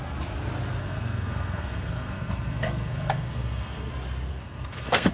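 A steady low engine-like rumble, as of motor traffic, with a few sharp clicks over it; the loudest click comes about five seconds in.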